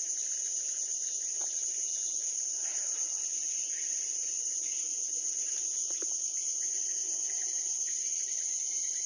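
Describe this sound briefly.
Steady high-pitched insect chorus, continuous and unchanging.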